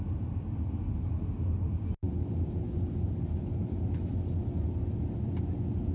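Steady engine and road rumble inside a moving long-distance coach. The sound cuts out for an instant about two seconds in, and a faint steady hum runs alongside the rumble after that.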